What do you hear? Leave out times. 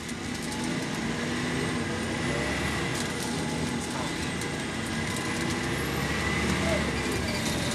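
Inside a Plaxton Centro bus on the move.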